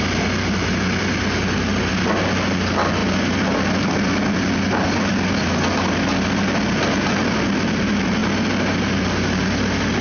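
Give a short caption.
Heavy diesel engines of a crawler rotary drilling rig and a Kobelco SK200 hydraulic excavator running steadily, a continuous low drone.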